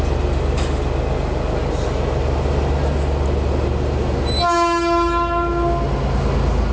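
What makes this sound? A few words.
train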